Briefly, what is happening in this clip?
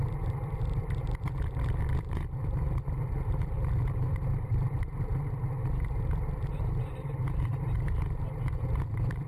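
Wind buffeting the microphone of a camera on a moving bicycle: a loud, steady, fluttering low rumble with road noise underneath.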